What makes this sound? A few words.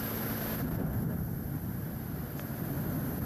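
rainstorm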